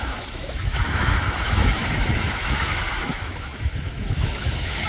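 Wind on the microphone over a steady wash of small waves, with no pitched or engine-like sound.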